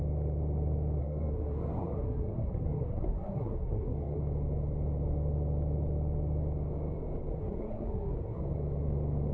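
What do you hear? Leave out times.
Motor vehicle driving at a steady pace.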